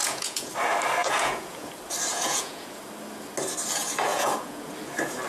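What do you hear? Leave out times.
Spatula scraping and smoothing thick cake batter in a metal springform pan: uneven scraping strokes with a few sharp clicks against the pan.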